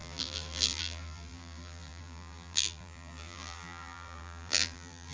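A few sharp clicks from handling the Reximex Throne Gen 2 PCP air rifle between shots: a quick cluster about half a second in, then single clicks about two and a half and four and a half seconds in, over a low steady hum.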